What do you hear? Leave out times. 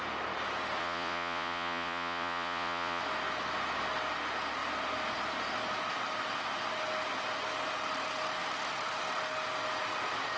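American LaFrance Metropolitan fire engine idling, a steady, even engine noise with a thin whine that comes and goes.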